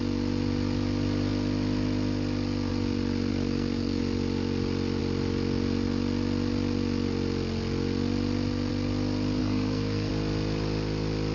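Turbocharged Predator 212 single-cylinder engine running at a steady held speed on a water brake dyno. Its pitch sags briefly about eight seconds in and then recovers.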